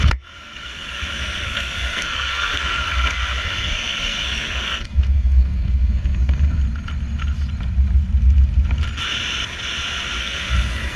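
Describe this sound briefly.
Wind rushing over a helmet-mounted action camera under an open parachute canopy: a steady hiss over a low buffeting rumble.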